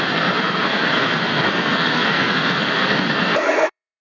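Steady rushing static noise, like a film or TV noise effect. Near the end it shifts briefly with a click, then cuts off abruptly into dead silence.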